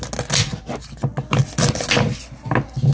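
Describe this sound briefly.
Knife sawing through a loaf of bread: a series of irregular rasping strokes.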